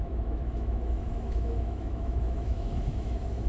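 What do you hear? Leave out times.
Steady low rumble of an Amtrak California Zephyr passenger car rolling along the track, heard from inside the car, with a constant hum over it.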